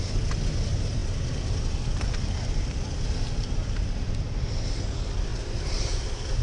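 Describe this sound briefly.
Wind buffeting a body-worn camera's microphone: a steady low rumble with a faint high hiss above it.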